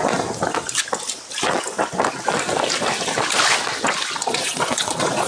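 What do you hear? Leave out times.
Water lapping and splashing against the hull of a small wooden outrigger boat, with irregular small clicks and knocks.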